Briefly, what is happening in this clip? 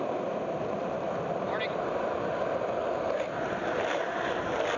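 Skateboard wheels rolling steadily over asphalt, a continuous even rolling noise.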